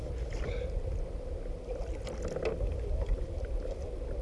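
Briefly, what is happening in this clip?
Steady low rumble of wind and water on a kayak-mounted camera, with a faint steady hum. A few sharp clicks and knocks of handled gear come through.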